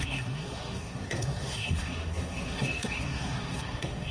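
Pliers working a spring hose clamp on a small hose at a throttle body, giving a few light, sharp metal clicks about two seconds apart, over a low steady hum.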